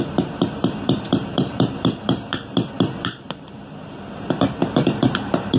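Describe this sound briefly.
A plastic drink bottle tapped and scraped to make sounds: a dense run of scratchy taps.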